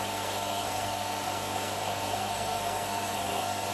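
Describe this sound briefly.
NAVAC NR7 refrigerant recovery machine running steadily on its fast setting while it pulls refrigerant out of an air-conditioning system: an even hum with a hiss over it, unchanging throughout.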